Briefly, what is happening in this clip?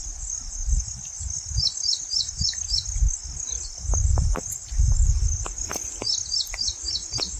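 Insects trilling steadily in grassland.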